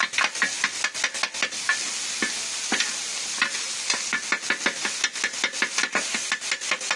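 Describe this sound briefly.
Kefta and tomato pieces sizzling on a hot flat griddle.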